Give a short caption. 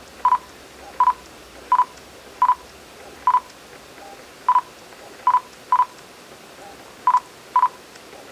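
Nikon Z mirrorless camera's focus-confirmation beep.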